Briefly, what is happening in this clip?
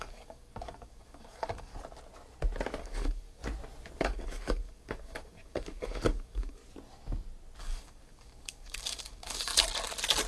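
Foil wrappers of 2007 Upper Deck Ultimate Collection baseball card packs crinkling and tearing as they are opened by hand, in irregular rustling bursts with a few sharp knocks.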